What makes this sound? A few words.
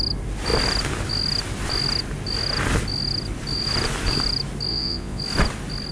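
cricket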